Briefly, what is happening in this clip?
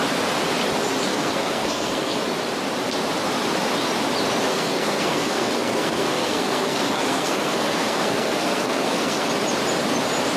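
Steady outdoor rushing noise, even and unbroken, with faint high chirps and a few small ticks here and there.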